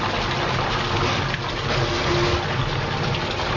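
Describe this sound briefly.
Dirty wastewater gushing out of an open cleanout on a drain pipe and splashing into a plastic tub, steady throughout, over the low hum of a drain-cleaning machine turning its spiral cable. It is backed-up sewage draining out of the line as the spiral opens the blockage.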